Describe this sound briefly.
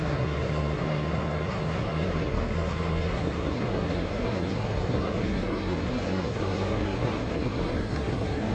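Motorcycle engine running steadily in fifth gear at about 30 to 45 mph, with wind rushing over the microphone and tyre noise from the road. The engine's pitch drifts gently up and down as the speed changes.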